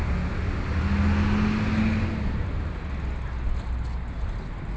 Zhongshan District, Taipei City - Entrance to the market
Entrance to the market, Traffic Sound, Being compiled and ready to break businessman, Binaural recordings, Zoom H4n+ Soundman OKM II
Taipei City, Zhongshan District, 台北漁市, 20 January, 14:42